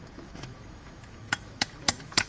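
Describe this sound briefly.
Hammer tapping a thin metal blade down into a wooden tree-stump block.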